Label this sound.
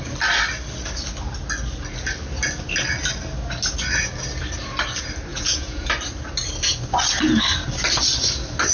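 cutlery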